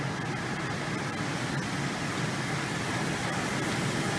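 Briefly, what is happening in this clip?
LMS Black Five 4-6-0 steam locomotive 45407 drawing into a covered station, a steady hiss of steam over a low rumble, growing gradually louder as it comes nearer.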